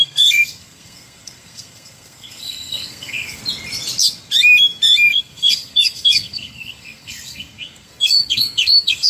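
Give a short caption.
Male oriental magpie-robin singing: loud, rapid phrases of clear whistled notes, mostly quick downward sweeps.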